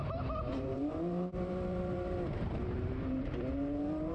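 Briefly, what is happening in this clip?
Side-by-side UTV engine heard from inside the open cab, revving up and down repeatedly as it is driven hard over sand dunes.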